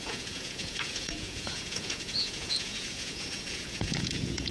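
A couple of short, faint bird chirps over quiet open-air background, with a sharp click about a second in and several quick clicks near the end.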